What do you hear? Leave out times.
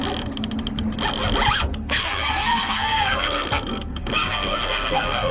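The drag of a large conventional reel is running as a hooked fish pulls line off.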